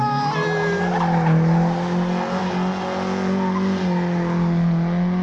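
Rally car engine held at high revs as the car slides through a corner, its pitch rising at the start, holding almost steady and dropping near the end. The tyres squeal briefly in about the first second.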